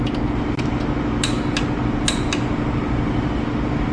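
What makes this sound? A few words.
torque wrench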